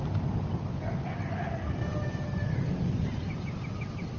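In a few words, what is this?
bird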